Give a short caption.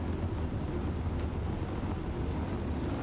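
The soundtrack of a Bloodhound SSC jet- and rocket-powered car run video, played through the hall's loudspeakers: a steady, loud engine rumble.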